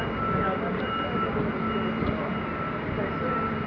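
Steady mechanical drone of harbour machinery, with a faint high beep that repeats on and off.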